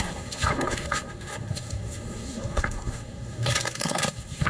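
Oracle or tarot cards being handled on a table: scattered soft clicks and taps, then a quick run of rapid flicks from shuffling near the end.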